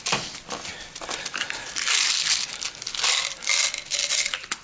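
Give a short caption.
A man coughing over and over in fits of short, harsh coughs, with brief pauses between bouts.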